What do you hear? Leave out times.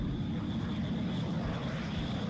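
Jet engine of a Sukhoi 'Fitter' fighter-bomber running on the runway as the aircraft rolls out under its braking parachute.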